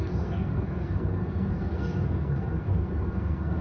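Pesa Twist 147N low-floor tram heard from inside the passenger saloon while in motion: a steady low rumble of the running gear on the rails, with a faint steady high tone above it.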